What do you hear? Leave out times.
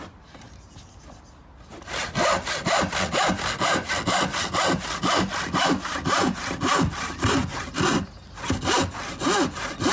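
Handsaw rip-cutting a softwood board along the grain.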